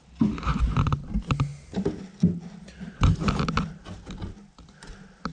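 Irregular knocks, clicks and scuffs from handling loose pine boards laid on top of a wooden pallet cooler frame.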